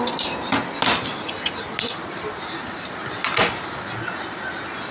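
Metal coins clinking against each other as they are picked up and stacked by hand for counting: a handful of separate sharp clinks, the loudest about a second in and another about three and a half seconds in.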